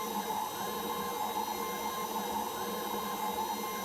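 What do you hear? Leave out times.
CNC router spindle running with a steady whine while a fine tapered bit carves a relief into the board, with the sound of the cut rising and falling slightly as the bit moves.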